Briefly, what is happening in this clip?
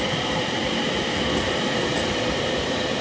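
JR East E721 series 1000 electric multiple unit running past along the platform track.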